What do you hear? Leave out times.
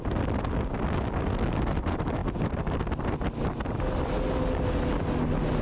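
Jet boat engine running steadily, with heavy wind buffeting the microphone.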